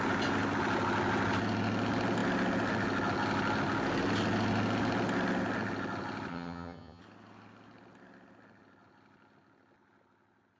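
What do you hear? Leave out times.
A motor running loudly and steadily with a low hum.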